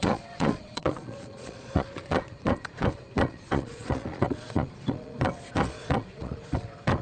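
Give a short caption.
Pestle pounding spices in a stone mortar.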